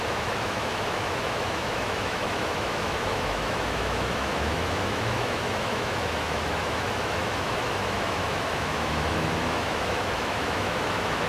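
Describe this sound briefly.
Water rushing steadily over a sloping stone weir: a constant, even hiss.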